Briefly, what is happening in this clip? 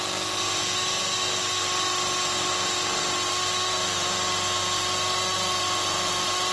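Milwaukee M12 Fuel 2504 hammer drill boring a half-inch hole into a concrete block at speed two, running steadily under load with a constant whine.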